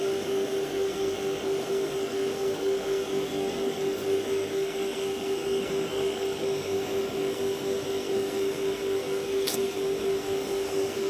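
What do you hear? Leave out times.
A small engine running steadily, a constant pulsing hum that holds one pitch throughout.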